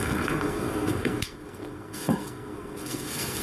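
Cooking sake pouring from a plastic bottle into a zip-top plastic bag, then two quick sharp clicks and another a second later as the bottle is handled.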